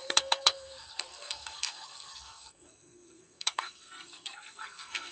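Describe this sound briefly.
A metal spoon stirring chopped garlic, shallots and red chilli in oil in a small aluminium pan over a wood fire.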